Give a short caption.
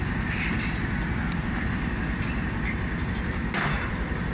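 Passenger train moving at low speed, a steady rumble of wheels on rails.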